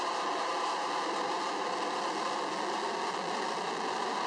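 F-35A fighter jet's Pratt & Whitney F135 turbofan running in afterburner: a loud, steady rushing jet noise that holds level throughout.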